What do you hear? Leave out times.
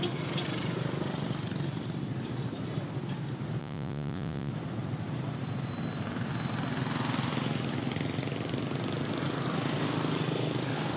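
Road traffic, mostly small motorcycles and cars, passing slowly and close by: a steady run of engine and tyre noise that swells several times as individual vehicles go past.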